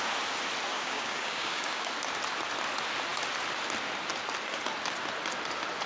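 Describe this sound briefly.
Heavy rain falling steadily.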